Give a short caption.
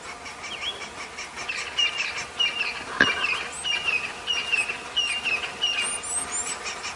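Birds chirping.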